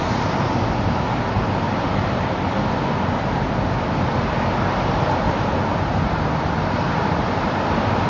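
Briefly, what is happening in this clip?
Steady wash of distant road traffic from a multi-lane road below, swelling slightly now and then as vehicles pass.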